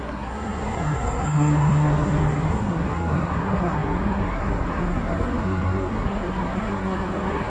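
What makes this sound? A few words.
vehicle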